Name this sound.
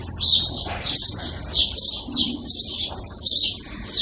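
bird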